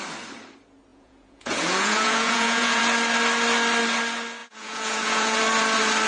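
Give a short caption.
Electric mixer grinder motor running at full speed, a steady whining hum over a rushing noise. It is switched on and off in a repeating pattern.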